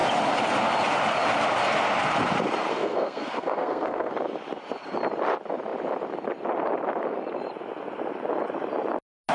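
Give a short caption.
Road trains passing on a highway.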